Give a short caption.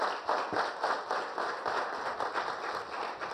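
Audience applauding.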